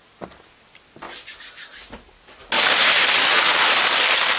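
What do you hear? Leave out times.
A fire being lit in a wood stove.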